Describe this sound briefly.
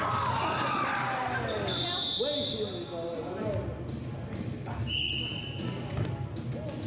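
Volleyball play in an echoing gymnasium: balls being struck and bouncing on the hardwood floor amid indistinct players' voices, with several short high-pitched squeaks.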